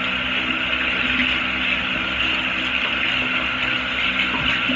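Water running steadily from a bathroom tap while a skin scrub is washed off, with a low steady hum underneath.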